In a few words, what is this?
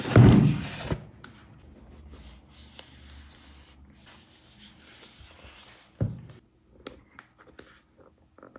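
cardboard tearing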